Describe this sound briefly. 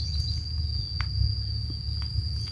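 Outdoor field ambience: a low wind rumble on the microphone, a steady high-pitched insect drone, and a few soft clicks.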